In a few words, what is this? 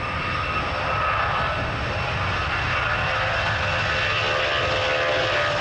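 jet engine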